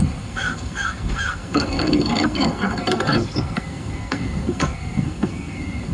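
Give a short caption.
Small steel parts of an antique hand vise clinking as it is put back together.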